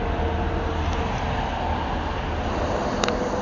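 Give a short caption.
Road traffic going by.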